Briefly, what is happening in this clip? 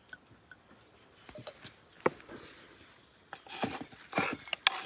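Knife chopping fresh herbs on a wooden cutting board: a run of sharp, irregular strikes.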